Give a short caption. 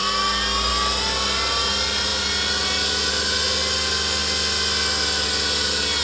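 Boxford 125 TCL lathe's spindle motor and belt drive spinning up, running at a steady speed.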